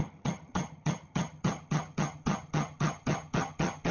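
Hammer tapping a small nail into a strip of wood: a steady run of sharp strikes, about four a second.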